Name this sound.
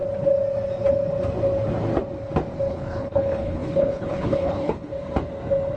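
level crossing bell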